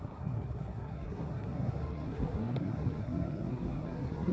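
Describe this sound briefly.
Wind noise on the microphone of a moving vehicle, over a low road-and-engine rumble that slowly grows louder.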